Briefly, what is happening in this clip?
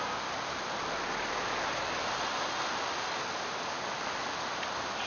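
Swollen, muddy floodwater rushing through a river channel and past a small bridge.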